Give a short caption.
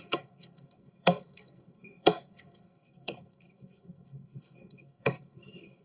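Hands shaping risen naan dough into balls over a glass mixing bowl.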